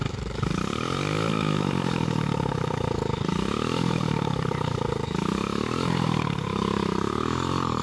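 200cc two-stroke engine of a homemade motorized bicycle, revving up and falling back about four times in a row.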